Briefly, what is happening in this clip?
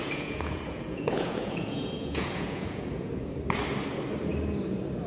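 Hard pelota dura ball in a frontón rally, struck by bare hands and rebounding off the wall and floor.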